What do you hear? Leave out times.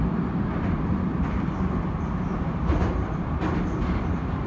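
Saint Petersburg Metro train running through a tunnel, heard from inside the carriage: a steady, loud rumble and rush of wheels on rail.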